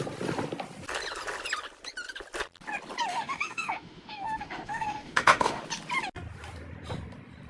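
Fabric rustling as bedding and clothes are stuffed into a zippered cloth bag. High, squeaky chatter runs through the middle, and there are two sharp knocks a little after the halfway point.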